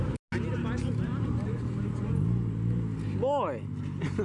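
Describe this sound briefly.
Several car engines idling and moving off at low speed, their pitch rising and falling as the cars pull away past, with people talking in the background.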